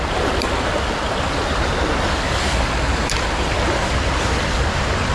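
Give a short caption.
River water flowing in a steady, even rush.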